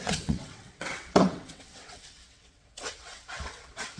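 A knife slitting the tape on a small cardboard box, then the box being handled and its flaps pulled open: scattered short scrapes and knocks, the sharpest about one and a half seconds in.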